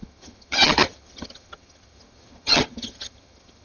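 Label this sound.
power drill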